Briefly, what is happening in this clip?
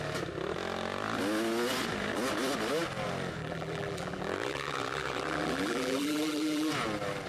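Yamaha YZ295 two-stroke dirt bike engine (a YZ250 with a 295 cc big-bore cylinder and reed-valve intake) revving up and down again and again as it is ridden hard along a trail. The pitch climbs and falls with each throttle burst.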